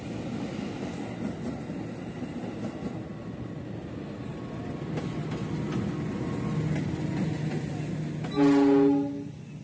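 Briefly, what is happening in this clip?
Indonesian KAI diesel locomotive hauling a container freight train, approaching and passing close by: a steady rumble of engine and wheels on the rails that grows louder as it nears.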